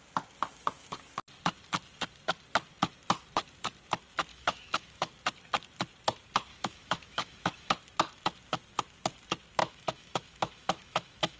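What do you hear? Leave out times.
Potato slices and cow heart sizzling quietly on a hot stone slab over a wood fire.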